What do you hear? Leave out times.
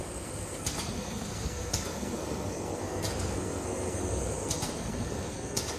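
Automatic maxi-roll kitchen towel shrink-wrapping line running steadily.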